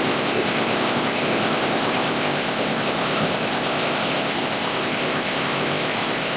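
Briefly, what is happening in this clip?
Steady rushing of running water, an unbroken hiss that holds at one level throughout.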